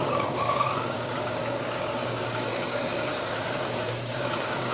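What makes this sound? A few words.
bandsaw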